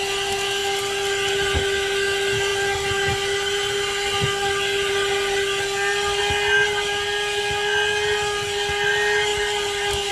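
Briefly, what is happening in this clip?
AutoGrandpa 12V handheld car vacuum cleaner switched on, its motor spinning up at once into a steady high-pitched whine. It runs at an even pitch while being worked over a carpet floor mat, with scattered small clicks.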